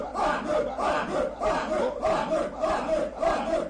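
A man's voice praying loudly and fervently in a rapid, rhythmic stream of short shouted syllables, about three to four a second.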